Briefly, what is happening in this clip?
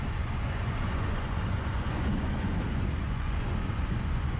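Motorcycle engine running steadily, a constant low rumble with faint engine tones that drift a little in pitch.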